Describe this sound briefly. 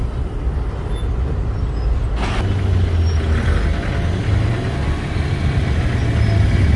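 Road traffic passing on a busy street.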